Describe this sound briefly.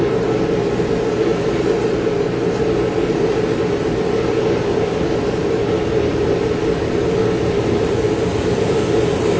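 N scale model freight trains running on the layout: a steady hum of locomotive motors and wheels on the track under an even hiss, with no change in level.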